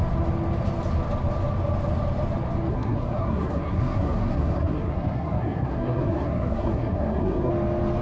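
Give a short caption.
Solaris Urbino II 18 articulated bus's diesel engine idling steadily, heard from inside the passenger cabin.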